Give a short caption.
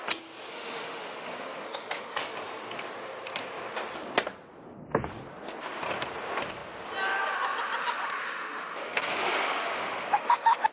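Skateboard wheels rolling over ramp and concrete, broken by sharp cracks and slaps of the board's deck and tail hitting the surface.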